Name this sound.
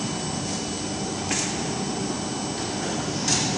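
machinery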